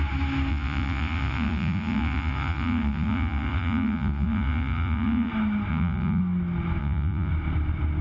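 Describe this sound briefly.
A Legend car's Yamaha four-cylinder motorcycle engine at racing speed, heard from the car itself over wind and road noise.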